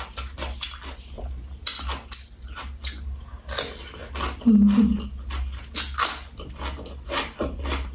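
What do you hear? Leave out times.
Close-miked chewing and wet mouth sounds: a run of sharp smacks and clicks.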